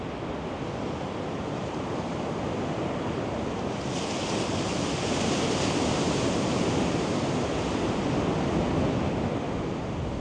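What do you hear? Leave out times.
Surf on a sandy beach.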